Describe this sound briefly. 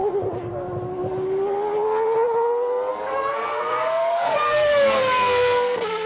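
Racing car engine at high revs.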